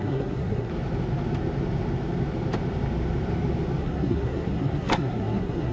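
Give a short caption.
Ford F-250's 5.4-liter V8 running steadily, heard from inside the cab.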